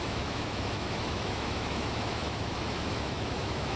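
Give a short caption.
Whitewater rapids rushing over and between rocks in a mountain stream: a loud, steady rush of water.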